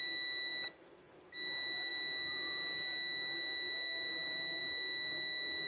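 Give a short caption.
UNI-T clamp meter's continuity beeper sounding a steady high-pitched tone while its probes sit across the compressor's start and common terminals. The low winding resistance, about 4.5 to 5.7 ohms, keeps it beeping.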